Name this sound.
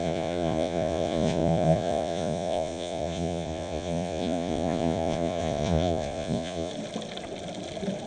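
scuba breathing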